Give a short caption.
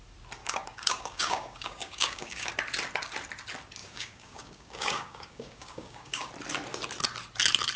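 A dog crunching and chewing hard, dry spiral pasta snacks.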